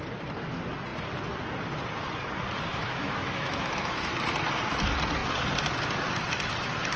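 Model train running along layout track, a steady rushing noise that grows louder about halfway through as the train passes close by.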